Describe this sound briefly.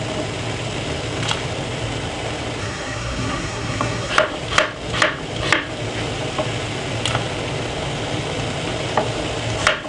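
Knife chopping pumpkin on a wooden cutting board: sharp taps in short runs of three or four, with pauses between runs, over a steady low hum.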